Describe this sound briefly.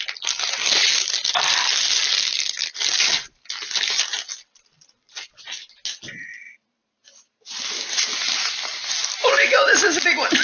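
Clear plastic wrapping crinkling and tearing as it is pulled off a large rolled diamond-painting canvas, in a run of rustling bursts.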